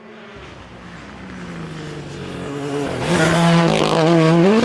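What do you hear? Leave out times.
Rally cars driven flat out on a special stage.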